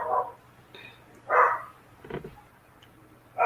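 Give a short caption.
A person laughing.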